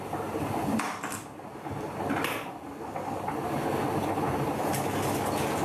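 A kitchen knife chopping broccoli on a wooden chopping board, giving a few sharp knocks, over a steady low rumbling noise.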